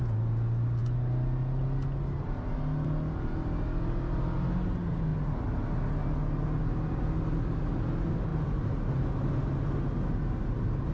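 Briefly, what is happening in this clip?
Mazda MX-5's four-cylinder engine heard from inside the cabin, pulling hard as the car accelerates.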